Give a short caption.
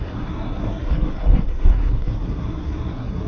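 Hiroshima Electric Railway streetcar running along its street track, heard from inside the car.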